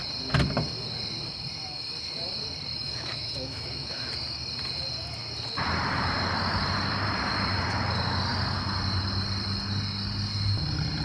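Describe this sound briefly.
Crickets chirping in a steady, high-pitched trill.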